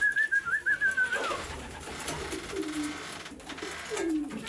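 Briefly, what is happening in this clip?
Racing pigeons cooing.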